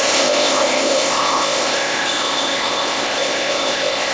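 Arçelik K 1766 1400 W electric meat grinder running steadily while mincing meat through its plate: a constant motor hum over an even whirring hiss.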